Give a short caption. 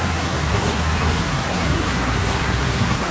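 Steady rushing street ambience with a low rumble underneath: passing traffic and splashing fountain jets at a busy roundabout, starting abruptly out of silence.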